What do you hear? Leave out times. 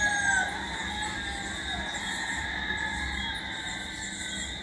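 A rooster crowing.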